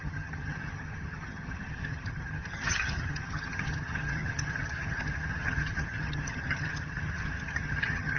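Chicken deep-frying in a deep fryer: hot oil bubbling and crackling, with many small pops and one louder crack about two and a half seconds in, over a steady low rumble.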